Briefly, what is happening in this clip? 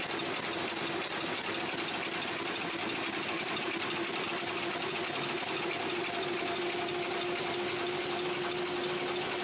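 Double-layer napkin folding machine running at speed: a continuous fast mechanical clatter with a steady hum.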